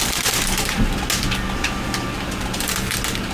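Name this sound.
plastic bag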